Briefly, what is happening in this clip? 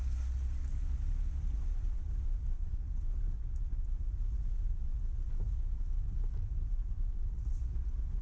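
An off-road vehicle driving up a rocky gravel trail: a steady low rumble of engine, tyres and drivetrain.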